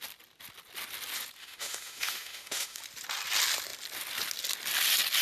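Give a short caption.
Dry fallen leaves crunching and rustling underfoot.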